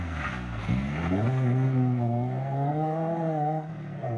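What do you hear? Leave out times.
Renault Clio rally car's engine passing close on a wet road, its pitch falling as it goes by, with a hiss of spray.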